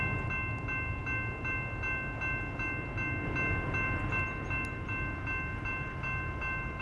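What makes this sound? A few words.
train horn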